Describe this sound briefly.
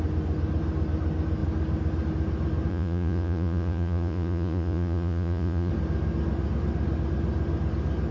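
Truck engine starting.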